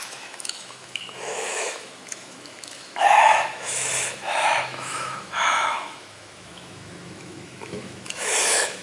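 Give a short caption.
A man eating very spicy chili-coated chicken feet (ceker setan) by hand.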